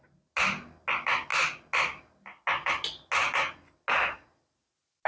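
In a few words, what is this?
tapping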